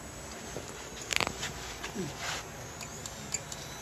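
Handling of a plastic radio-controlled car: a short cluster of sharp clicks and knocks about a second in, then a few lighter ticks.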